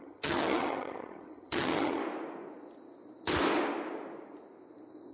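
G-Force GF00 12-gauge tactical shotgun firing slugs four times in quick succession, the shots roughly a second or so apart with a longer gap before the last, each blast followed by a long fading echo.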